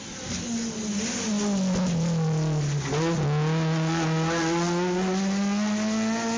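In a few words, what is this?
rally car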